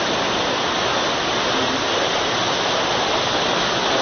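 Steady rush of falling water, as from an artificial waterfall, with no change in level.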